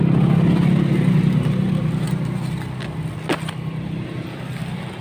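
A motor vehicle's engine passing on the road, loudest at the start and fading away. There is one sharp click about three and a half seconds in.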